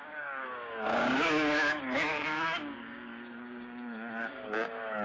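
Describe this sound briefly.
Motocross dirt bikes revving hard as two riders come past over a jump, the engine pitch climbing and dropping with the throttle.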